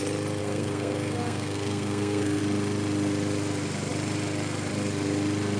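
Gas walk-behind push lawn mower engine catching on the pull-cord start and quickly rising to speed, then running steadily at an even pitch.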